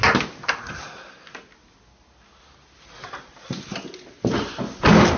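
An interior door being handled: a few clunks at the start, then after a short quiet spell a run of louder knocks and thuds, the loudest a heavy thud about four and a half seconds in.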